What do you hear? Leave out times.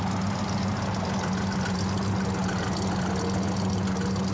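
Pontiac Trans Am's 6.6-litre V8 idling steadily through its dual exhaust, holding an even pitch without revs.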